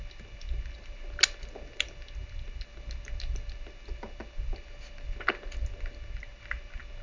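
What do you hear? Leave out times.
Young kitten suckling milk from a nursing bottle: faint, irregular little clicks and smacks of sucking and gulping.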